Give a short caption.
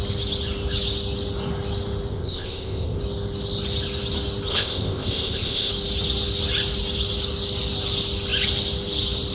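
Small birds chirping densely and rapidly, with a steady low hum and rumble underneath.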